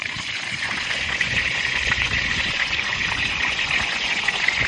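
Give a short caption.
Cockerel pieces sizzling steadily in hot oil in a steel wok over a wood fire.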